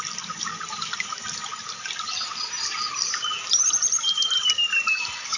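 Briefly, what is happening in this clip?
Trickling, flowing water with a brown-chested jungle flycatcher singing over it.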